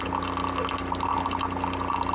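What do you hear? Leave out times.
Keurig single-serve coffee maker brewing.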